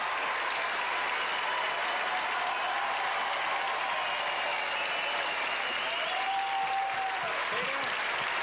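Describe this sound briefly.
A large theatre audience applauding steadily, with some voices cheering over the clapping.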